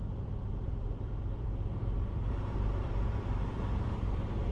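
Semi truck's diesel engine running with a steady low rumble, heard from inside the cab as the truck rolls slowly.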